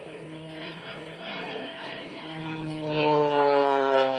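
Single-engine aerobatic stunt plane's piston engine and propeller droning overhead, growing much louder about three seconds in as it passes close, its pitch then falling steadily as it goes by.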